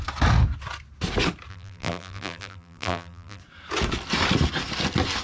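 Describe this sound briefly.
Chainsaw parts and packing being handled in a cardboard box.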